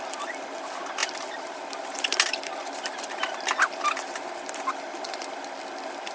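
Scattered light clicks and taps from spoon-feeding, with a few short high squeaks from a seven-month-old baby, over a steady low hum.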